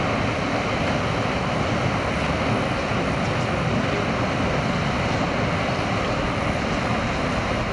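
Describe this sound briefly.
Steady rushing noise of Tower Falls, the waterfall on Tower Creek, falling water heard as an even roar.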